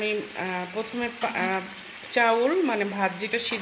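A voice with long held and gliding notes, over the soft sizzle and scraping of a spatula stirring a simmering shrimp curry in a frying pan.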